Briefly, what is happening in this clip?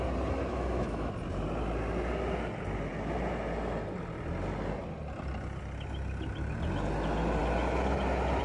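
ACE AX-124 backhoe loader's diesel engine running under working load while the machine grades loose soil, a steady engine note whose pitch shifts now and then with the revs.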